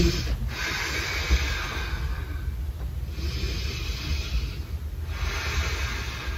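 A woman breathing faintly in slow, deep breaths, about four of them, each a soft hiss lasting a second or two. She is catching her breath after hopping exercises.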